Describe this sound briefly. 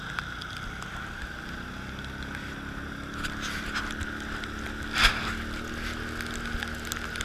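Can-Am ATV engine running under way.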